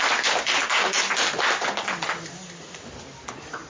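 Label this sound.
applause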